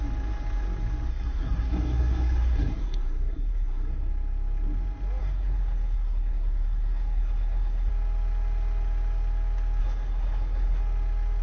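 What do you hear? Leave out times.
Off-road 4x4's engine running at idle while the vehicle stands still, a steady low hum.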